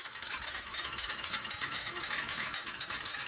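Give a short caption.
Arcade token dispenser paying out a long stream of metal tokens into its metal cup.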